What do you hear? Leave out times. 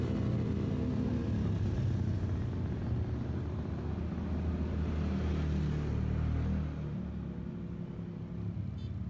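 Motorbikes passing along a street.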